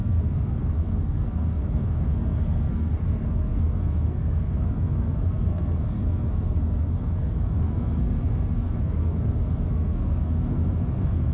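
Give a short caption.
Jet airliner cabin noise during the descent: a steady low rumble of engines and airflow with a faint even hum over it.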